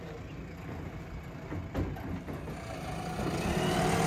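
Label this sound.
backhoe loader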